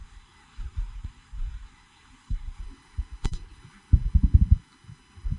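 Microphone handling noise: irregular low thuds and bumps as a handheld microphone is moved, with a sharp click about three seconds in and a quick run of thuds just after.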